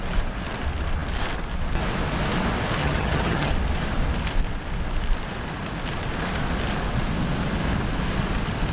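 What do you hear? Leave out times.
Thunderstorm rain falling steadily while strong storm gusts buffet the microphone.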